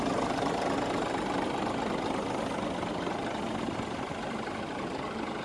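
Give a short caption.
Scania R450 tractor unit's diesel engine idling steadily, with a light diesel clatter, louder at times.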